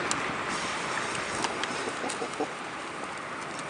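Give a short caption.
Wood campfire crackling: scattered sharp pops and snaps over a steady hiss.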